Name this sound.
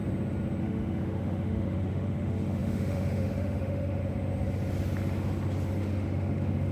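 elevator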